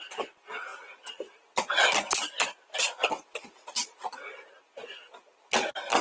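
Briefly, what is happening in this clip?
Bare feet slapping on judo tatami mats in quick runs of footsteps, coming in four bursts with short pauses between.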